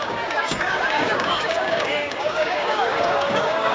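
Many overlapping voices of a group of teenage girls talking and calling out at once: indistinct chatter with no single voice standing out.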